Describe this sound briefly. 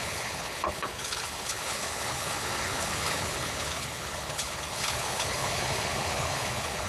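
Steady rain noise.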